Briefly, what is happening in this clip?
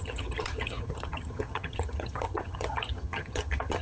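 Close-miked crunching and chewing of a deep-fried, rice-stuffed chicken wing.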